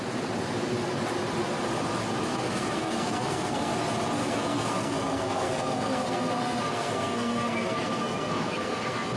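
Electric commuter train running on the rails, growing louder, with its traction motors whining in several tones that slide slowly down in pitch, the sign of the train slowing.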